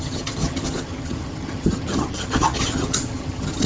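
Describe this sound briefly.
A solvent-dampened cotton swab scrubbing rapidly back and forth over the bare die-cast metal base of a Kodak Retina IIIS camera body, rubbing off leftover leatherette adhesive in quick, irregular scratchy strokes.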